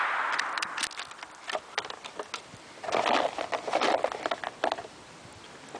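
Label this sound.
rifle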